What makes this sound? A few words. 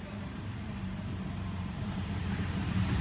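traffic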